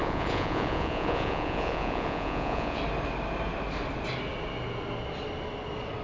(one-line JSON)
{"title": "Metro Służew, Warsaw, Poland - (97) Metro ride from Służew to Wilanowska station", "date": "2017-02-15 14:00:00", "description": "Binaural recording of short metro ride in Warsaw.\nRecorded with Soundman OKM + Sony D100\nSound posted by Katarzyna Trzeciak", "latitude": "52.17", "longitude": "21.03", "altitude": "103", "timezone": "Europe/Warsaw"}